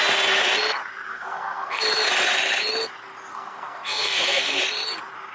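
Festool Domino joiner cutting mortises into pecan board edges: three plunge cuts, each about a second long and louder than the motor running steadily in between. The sound stops abruptly just before the end.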